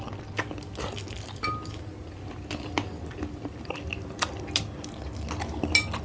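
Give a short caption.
Close-miked chewing and biting on fried adobo chicken feet, with lip smacks and many short, sharp clicks scattered throughout.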